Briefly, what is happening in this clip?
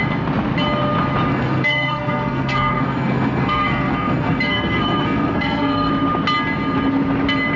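Train sounds.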